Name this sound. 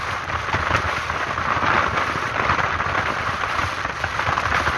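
wind noise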